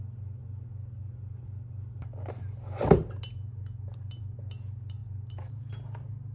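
A glass whisky bottle and its rigid cardboard gift box being handled. There is one solid knock about two and a half seconds in, then a run of light clicks and clinks.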